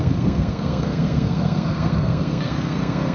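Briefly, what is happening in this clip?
Small gasoline engine of a portable hydraulic power unit running steadily at a fast, even beat, driving the pump that powers a rescue tool during vehicle extrication.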